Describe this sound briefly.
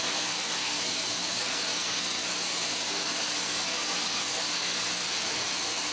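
Syringe assembly machinery running.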